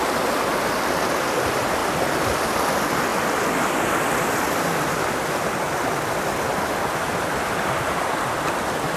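River current rushing over rocks in a riffle, a steady, even hiss of running water.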